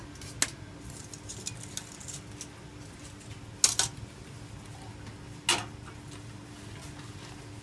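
Coins set down on a hard counter: a few sharp metallic clinks, two close together about four seconds in and another near six seconds, over a steady low hum.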